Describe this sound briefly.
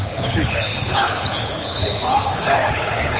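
Basketball game in a large gymnasium: a steady hubbub of players' and spectators' voices echoing in the hall, with a basketball bouncing on the hardwood and short knocks and clicks of play throughout.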